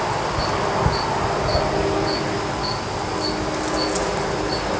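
A cricket chirping steadily, a short high chirp repeated at an even pace of nearly two a second.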